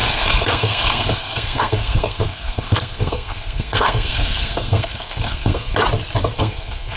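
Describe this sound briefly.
A wooden spatula stirring a thick onion-tomato-cashew gravy into cooked spinach and fenugreek in a kadai, with irregular scrapes and knocks against the pan.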